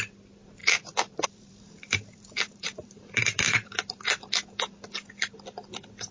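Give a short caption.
Close-up crunching and chewing of a dry, crumbly chalk-like lump.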